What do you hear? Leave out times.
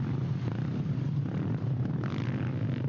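Engines of off-road racing quad bikes and enduro motorcycles running together in a continuous steady drone.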